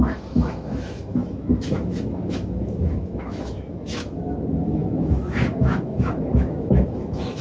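Cloth being smoothed and shifted by hand on a wooden cutting table: faint rustling with a scatter of light knocks and clicks.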